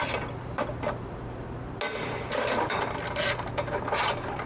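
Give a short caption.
Clicks, clinks and rattles of a hand tool and fasteners as a plastic engine cover is unscrewed and lifted off.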